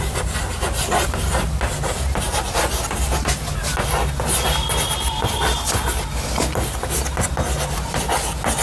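Chalk writing on a chalkboard: irregular taps and scratches of the chalk stick as words are written, several strokes a second, over a faint low hum.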